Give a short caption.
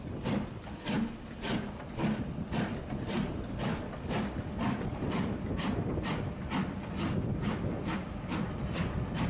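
LMS Black 5 steam locomotive, a two-cylinder 4-6-0, pulling a train away from a standstill.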